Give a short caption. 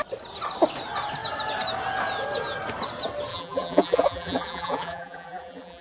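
Free-range chickens, a hen and a rooster, clucking and calling with many quick high chirps.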